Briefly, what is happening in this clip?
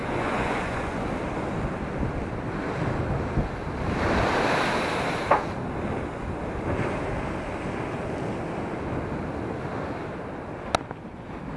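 Rough sea waves breaking and crashing against a concrete seawall.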